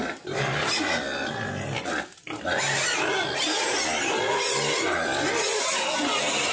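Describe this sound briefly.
Pigs squealing loudly and continuously for feed.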